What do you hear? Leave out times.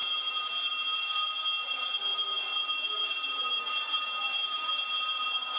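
Bells ringing on and on without a pause, their bright ringing tones held steady throughout, with a low murmur of voices beneath.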